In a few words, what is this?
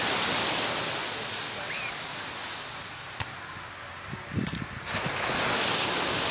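wind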